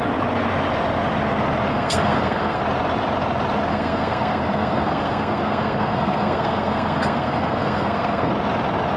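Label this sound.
motorcycle engine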